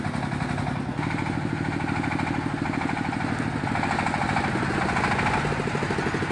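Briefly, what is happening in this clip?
Engine of a homemade 4x4 plantation hauler (ledok) on a PS100 truck chassis, running steadily under load as it drives over rough, overgrown ground.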